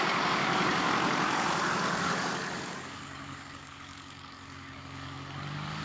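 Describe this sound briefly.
Light aircraft piston engines and propellers running as the planes taxi.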